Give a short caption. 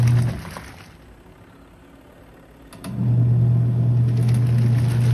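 Nova NTWM 800 twin-tub washing machine's wash motor humming steadily as the pulsator churns bedding in the water.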